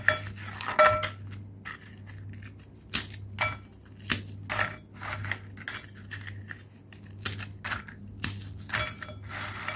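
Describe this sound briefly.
Dry, crisp biscuits snapped and crushed by hand into a ceramic bowl: an irregular run of sharp cracks and crunches, with broken pieces clinking on the bowl.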